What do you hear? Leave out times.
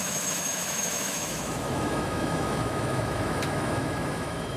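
Eurocopter EC130 turbine helicopter running on the ground with its rotor turning: a steady jet-like whine with high-pitched tones.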